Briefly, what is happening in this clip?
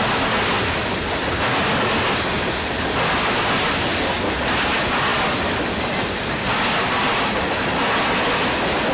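Freight cars of a manifest train rolling past close by.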